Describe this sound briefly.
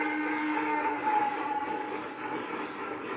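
Lionel O-gauge model trains running on track with a steady rumble.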